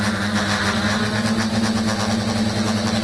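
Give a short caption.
Hobby tricopter's electric motors and propellers in flight, heard close up from the camera on board: a loud, steady buzzing hum with a strong low tone.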